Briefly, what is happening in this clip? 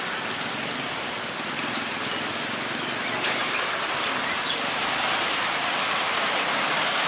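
Road traffic with heavy trucks, cars and motorbikes driving past at close range.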